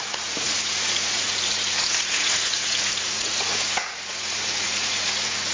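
Sliced bell peppers and onion sizzling in a frying pan, a steady frying hiss that dips briefly about two-thirds of the way through. A steady low hum sits underneath.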